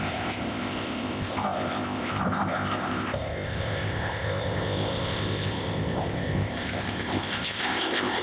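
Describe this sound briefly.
Huina remote-control toy excavator running, a steady mechanical hum from its motors.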